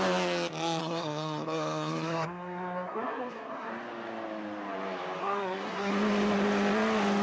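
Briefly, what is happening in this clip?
Rally cars driven hard one after another through a tight bend: engines revving high, falling away on the brakes and climbing again on the throttle, with tyres squealing. Each pass starts and stops abruptly, several times over.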